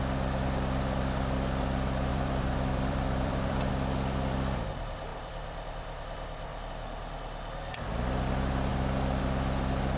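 1988 Plymouth Reliant's electric air-conditioning cooling fan humming steadily over the idling engine. It spins down and cuts out about four and a half seconds in, then kicks back on with a click about three seconds later, cycling on and off.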